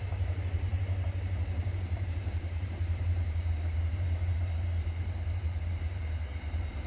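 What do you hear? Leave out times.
Freight train passing close by.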